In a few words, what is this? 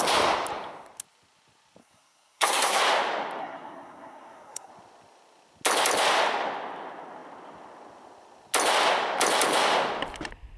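rifle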